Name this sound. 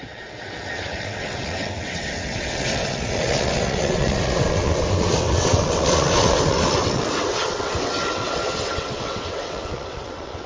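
jet airliner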